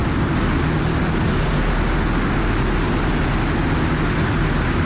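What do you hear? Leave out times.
Cessna 150's Continental O-200 four-cylinder engine and propeller running steadily in flight, heard from under the wing with heavy wind rush over the microphone.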